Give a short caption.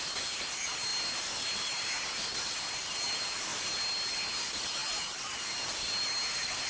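CNC machine's router spindle running steadily with a constant high whine, its bit cutting through 3/4-inch plywood with a continuous hiss.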